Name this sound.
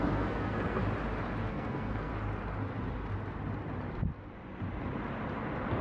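wheels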